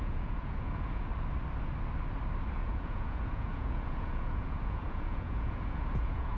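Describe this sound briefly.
Steady engine and road noise of a car driving, heavy in the low end and even in level.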